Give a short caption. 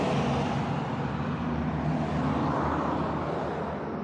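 Cars passing on a busy road one after another.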